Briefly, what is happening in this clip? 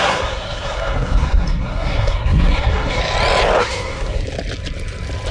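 ARRMA Typhon Grom 1/18-scale RC buggy with a 380 brushed motor, driven in bursts over gravelly pavement and loose rocks. Its motor runs with a thin steady whine that comes and goes, and its tyres scrabble on the stones in several surges.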